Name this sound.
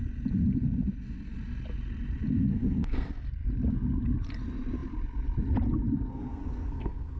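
underwater rumble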